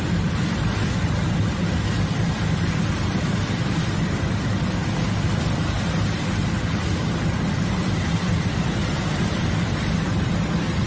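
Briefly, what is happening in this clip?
Aircraft engine droning steadily, heard from inside the cabin: a loud, even low hum that does not change.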